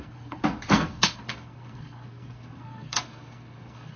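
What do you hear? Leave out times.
Pry bar working the seam between the two halves of a fiberglass case mold.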